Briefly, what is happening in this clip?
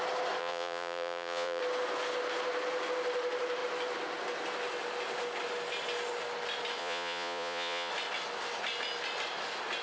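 Freight train passing.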